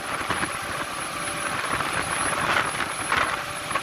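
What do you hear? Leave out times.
Passenger boat's engines running steadily, mixed with rushing wind and the churning wake, and wind gusts buffeting the microphone.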